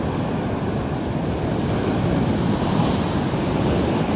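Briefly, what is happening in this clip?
Sea waves breaking on the shore.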